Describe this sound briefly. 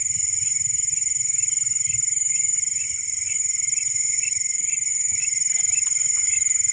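Night insect chorus: several steady high-pitched trills sounding together without a break, with a few faint clicks and rustles of handling.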